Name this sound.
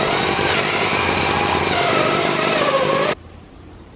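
electric drill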